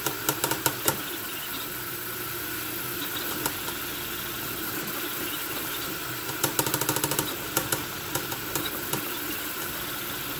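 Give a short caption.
Voron V2.4 CoreXY 3D printer running a fast print: its stepper motors hum in tones that keep switching pitch as the toolhead changes moves, over the steady whir of its cooling fans.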